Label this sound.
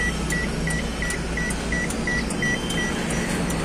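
car warning buzzer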